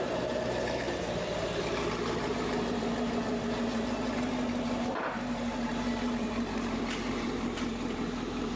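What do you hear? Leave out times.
Chevrolet Camaro idling steadily through its rebuilt exhaust with a new mid pipe, heard from the tailpipes.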